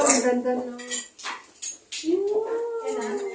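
A person's voice holding two long notes, each rising and then falling in pitch, with a short gap of talk between them.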